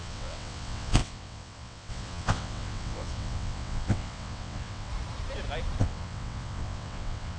Berliner Vorstadt, Potsdam, Deutschland - Volleyball
Beachvolleyball auf dem Gelände der Schiffbauergasse